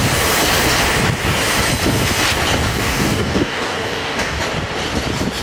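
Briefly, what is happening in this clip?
Diesel-hauled freight train of container wagons behind a DD51 locomotive rolling away on jointed track, its wheels knocking over the rail joints.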